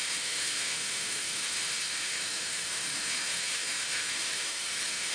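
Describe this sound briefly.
Pulsed 20 W MOPA fiber laser marking granite.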